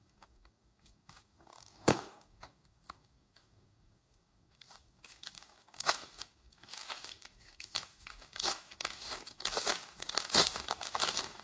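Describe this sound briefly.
Hands squeezing and pulling slime in a plastic piping bag.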